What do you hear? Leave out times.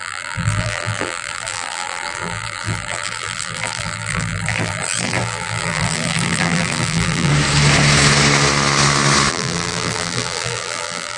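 Toyota forklift running as it carries a pallet away from the truck.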